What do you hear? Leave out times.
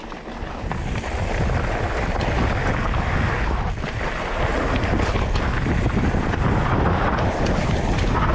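Wind buffeting a GoPro's microphone on a moving mountain bike.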